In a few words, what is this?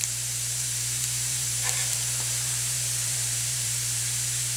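hiss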